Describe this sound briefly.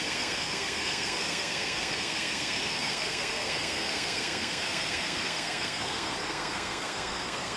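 Rushing water of a rocky mountain stream tumbling over stones, steady and unbroken.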